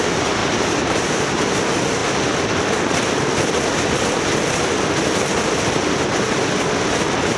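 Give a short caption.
Steady road noise of a moving vehicle: a continuous rushing hiss with a low hum under it, unchanging throughout.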